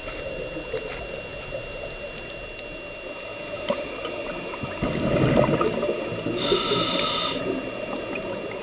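Scuba diver breathing through a regulator underwater: a gurgling rush of exhaled bubbles about four and a half seconds in, then the hiss of an inhale about a second later. Under it a constant low underwater rumble and a few faint steady high whines.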